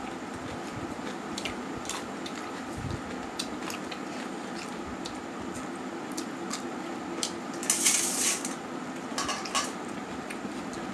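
Close-up eating sounds: fingers mixing rice and curry on a steel plate with scattered light clicks against the metal, and chewing. A brief louder rustle comes about seven and a half seconds in, over a steady low fan hum.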